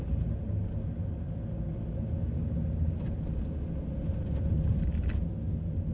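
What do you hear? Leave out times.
Car cabin engine and road noise while driving.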